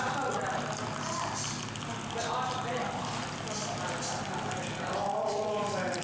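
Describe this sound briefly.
Hot water running from an electric tea urn's tap into a china teacup, under the chatter of voices in the room.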